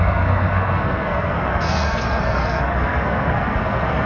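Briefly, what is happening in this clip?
Steady hum of distant city traffic heard from high up.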